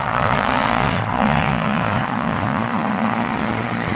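A steady engine drone, with a wash of noise that swells over the first two seconds and then eases.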